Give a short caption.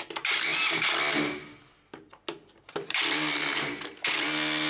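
A CAT DX21 SDS hammer drill with a chisel bit hammering out brick and plaster to cut a recess for a socket back box. It runs loud, in several bursts with short pauses between them.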